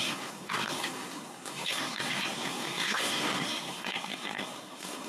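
Footsteps crunching on a gravel and leaf-litter path, with scattered sharp clicks and rustles about once a second, growing fainter toward the end.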